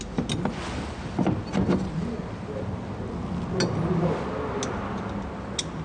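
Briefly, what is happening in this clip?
Irregular clicks and knocks of a metal support strip being refitted under a car's glovebox opening, with hands and a tool working at its fasteners against the plastic dashboard trim.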